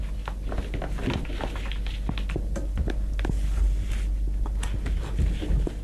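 Cat scuffling inside a cardboard box, its claws and body scratching and scraping the cardboard in irregular clicks and short rustles as it wrestles a plush toy.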